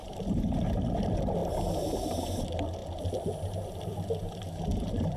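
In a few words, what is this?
water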